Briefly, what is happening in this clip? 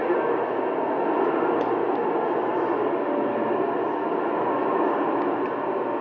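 CB radio receiving long-distance skip on channel 28: garbled, overlapping voices of distant stations over band noise.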